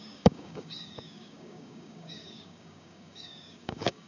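A bird calling four times in short high notes, about once a second at first. A sharp knock sounds about half a second in and is the loudest thing heard; smaller knocks come near the end, over a low steady hum.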